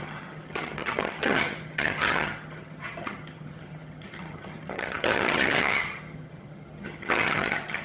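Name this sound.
plastic bag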